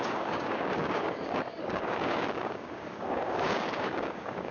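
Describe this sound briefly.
Wind buffeting the microphone over indistinct chatter of players and spectators.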